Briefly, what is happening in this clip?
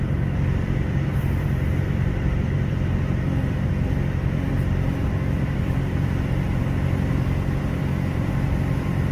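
Class 166 diesel multiple unit heard from on board: steady rumble of its underfloor diesel engine while the train runs.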